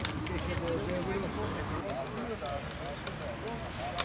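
Many children and adults chattering at once in an open-air crowd, with no single voice standing out. A sharp click about a quarter second in is the loudest event, and a few fainter clicks follow.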